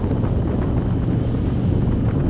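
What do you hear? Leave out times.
Wind rushing over the microphone and water noise from a 26-foot Cheetah Wildcat deck boat under way at about 25 to 35 mph, with a steady engine drone underneath.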